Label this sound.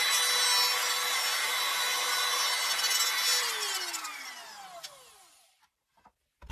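router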